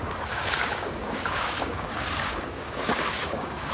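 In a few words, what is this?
water splashing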